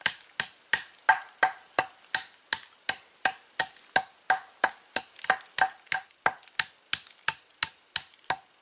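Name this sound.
pottery crushing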